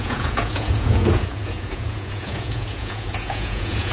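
Chopped garlic and vegetables sizzling in oil in a small saucepan, with a utensil clicking and scraping against the pan as they are stirred; one louder knock about a second in.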